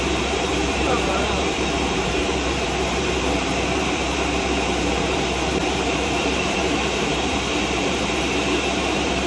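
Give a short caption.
Countertop blender running steadily at full speed, pureeing fried chicken with water into a thick sludge.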